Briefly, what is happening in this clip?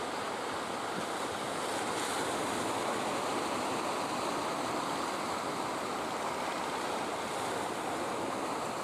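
Sea surf washing steadily onto the shore in swells.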